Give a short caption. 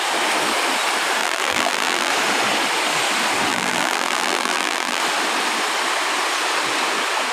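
Small waves breaking and washing over a pebble shore: a steady rush of surf that swells and eases gently.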